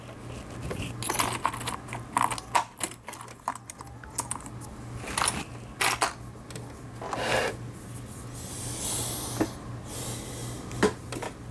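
Irregular clicks and light plastic rattles of hands working the parts of a Singer 3827 sewing machine, over a steady low hum, with a brief hiss about eight and a half seconds in.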